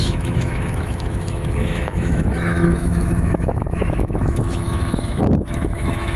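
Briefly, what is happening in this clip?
Yamaha outboard motor on a small wooden fishing boat running steadily under way, with wind on the microphone.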